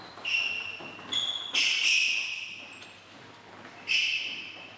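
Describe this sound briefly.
Several short, high squeaks of sports shoes on a wooden sports-hall floor as table tennis players shift their feet between points.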